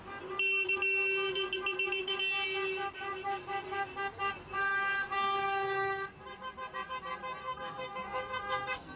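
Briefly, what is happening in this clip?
Car horns from a line of passing cars, several pitches at once.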